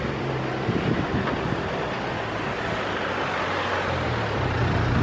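Road traffic: cars passing on the street, a steady engine and tyre noise that swells near the end as a car goes by.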